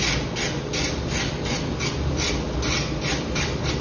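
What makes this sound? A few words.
knife scraping carrot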